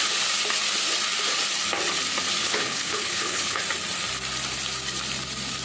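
Shallots and ginger frying in oil in a clay pot, sizzling steadily while a wooden spoon stirs and scrapes through them, with a few light taps of the spoon. They are being sautéed until their raw smell goes.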